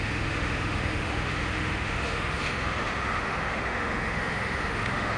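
Small 5.5 hp petrol engine of a horizontal pellet mill running steadily at a constant speed.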